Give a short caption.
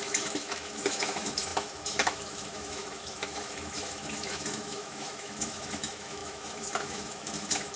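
Kitchen sink tap running while dishes are washed by hand, with a few light knocks of dishes against the sink.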